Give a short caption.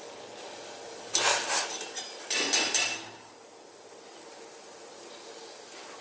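Steel kitchenware clattering.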